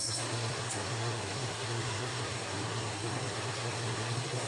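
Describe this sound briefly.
Guinea pig biting and chewing a leafy green.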